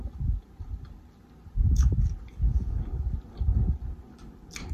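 Close-miked chewing of a crispy deep-fried prawn: irregular soft jaw thuds, with a couple of sharp crisp clicks about two seconds in and again near the end.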